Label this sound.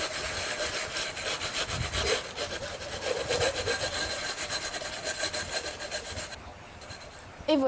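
sandpaper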